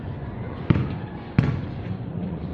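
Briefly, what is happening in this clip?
Four sharp thumps at uneven intervals over a steady low background rumble.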